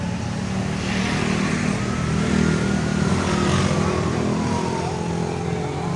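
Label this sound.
siren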